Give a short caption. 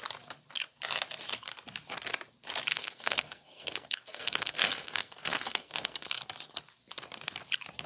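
Eating sounds: slurping and chewing spicy instant noodles, with scattered wet clicks.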